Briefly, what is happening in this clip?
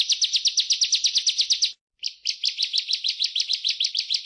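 Ciblek (bar-winged prinia) calling a long, rapid chattering 'kriek-kriek-kriek': evenly repeated high notes in fast trains, broken by a few brief pauses.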